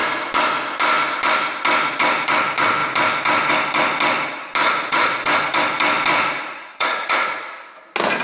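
Hammer blows on a crash-bent steel motorcycle saddlebag mount clamped in a bench vise, a steady run of about twenty sharp metallic strikes, two to three a second, each with a short ring. The blows are straightening and reshaping the twisted bracket. They pause briefly near the end before a final few strikes.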